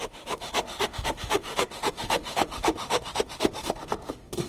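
Long kitchen knife sawing back and forth through cured expanding foam. Rapid, even rasping strokes, stopping just before the end.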